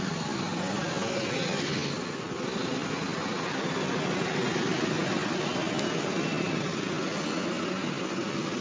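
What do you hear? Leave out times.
An engine running steadily at low revs, its low hum wavering slightly in pitch.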